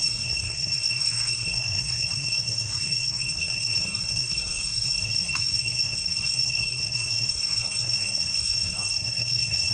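Steady high-pitched insect drone, one unbroken held tone, over a low rumble, with a faint click about halfway through.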